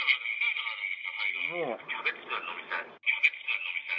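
A phone-call voice recording chopped into short garbled syllables, edited into a stand-in engine idle sound; the pitch slides down once near the middle.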